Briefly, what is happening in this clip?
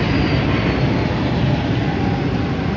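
A convoy of John Deere and Claas tractors driving past one after another: diesel engines running and tyres on the road, growing louder as the nearest tractors pass.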